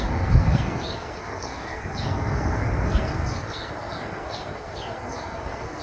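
Small birds chirping continuously, many short high chirps several times a second, with two spells of low rumbling noise, the louder about half a second in and another around two to three seconds in.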